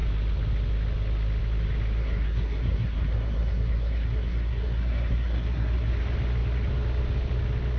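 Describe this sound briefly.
Nissan King Cab pickup's 2.5-litre diesel engine pulling steadily at a cruise, a low drone mixed with tyre noise from the dirt road.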